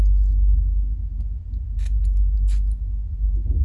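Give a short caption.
Handling of a glass perfume bottle, with its cap and ribbon being worked at: a few faint high clicks.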